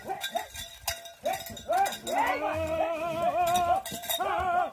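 Bell hanging from a bucking bull's bull rope clanking rapidly and unevenly as the bull bucks, ringing several times a second and more continuously through the middle.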